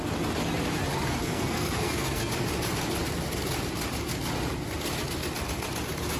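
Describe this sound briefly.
10 hp drum-type plastic dust cleaning machine running steadily, its electric motor and belt-driven drum making a dense mechanical noise while waste plastic bags are fed through it.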